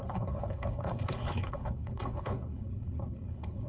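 Scattered small clicks and crinkles of clear plastic doll packaging being handled as a rubber band and strap are worked off a doll's hand. The clicks are thickest in the first two and a half seconds and then thin out.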